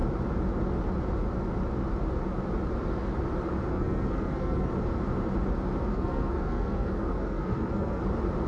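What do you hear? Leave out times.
Steady road noise of a car driving along, tyres on asphalt and the engine, with a faint steady hum underneath.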